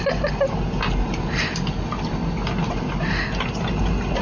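Dalmatian eating at its food bowl: a sharp click at the start, then a few smaller clicks and faint scattered clicking from its mouth and the bowl.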